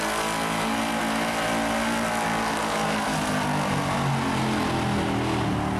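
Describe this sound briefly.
Improved-stock pulling pickup truck's engine running at high revs under full load as it drags a weight sled down the track.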